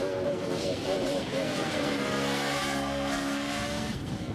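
Motorcycle engine revving, its pitch wavering as the throttle is worked, then a long, even engine note that sinks slightly in pitch as the bike passes by.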